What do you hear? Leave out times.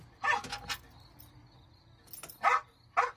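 A Belgian Malinois barking in a handful of short, sharp, separate barks.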